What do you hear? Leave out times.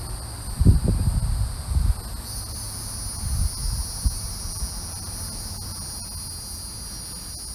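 Crickets and other insects trilling in a steady high chorus, with low gusts of wind buffeting the microphone.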